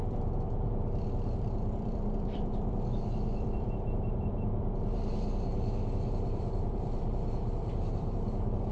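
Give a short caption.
Sportfishing boat's engine running steadily, a low, even rumble.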